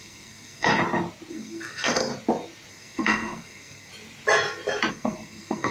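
Wooden spatula knocking and scraping against a frying pan and a steel plate while shallow-fried fish cutlets are lifted out of the oil, making a string of sharp, uneven clacks.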